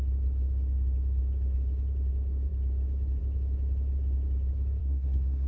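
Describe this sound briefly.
Off-road vehicle's engine and drivetrain heard from inside the cab, a steady low rumbling drone as it drives slowly along a dirt trail.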